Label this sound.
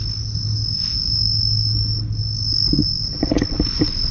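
insect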